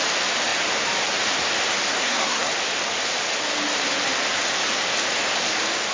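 Heavy rain pouring steadily onto a paved courtyard and the roofs around it, an even hiss with no break.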